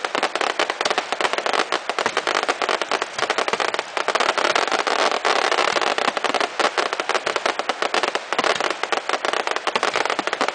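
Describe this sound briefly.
Dense barrage of aerial fireworks: shells bursting with a continuous rapid crackle and many overlapping bangs.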